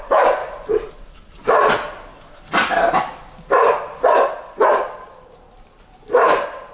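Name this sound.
dog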